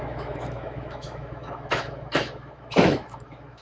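Hand wrench with a Torx bit tightening bolts on a supercharger's gear case: three sharp metallic clicks about two seconds in, the last loudest, over a steady low machine hum that fades away.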